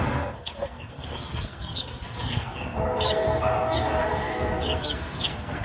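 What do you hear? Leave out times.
Songbirds chirping repeatedly.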